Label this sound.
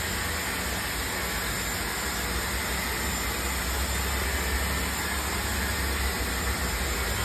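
background noise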